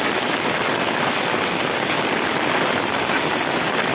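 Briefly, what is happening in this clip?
Heavy rain falling steadily on a paved lane and the leaves around it: a dense, even hiss that holds without a break.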